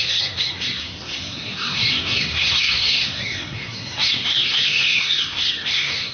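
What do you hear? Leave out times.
A flock of parakeets chattering and squawking.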